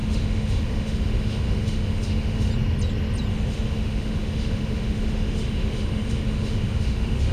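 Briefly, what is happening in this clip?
American robin nestlings begging.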